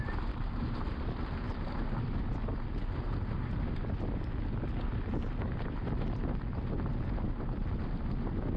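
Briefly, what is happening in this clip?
Wind rushing over a mountain biker's camera microphone during a fast descent, with the rumble of the bike over a rough trail. It is loud and steady throughout.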